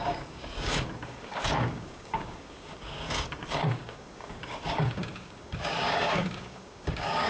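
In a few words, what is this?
rasp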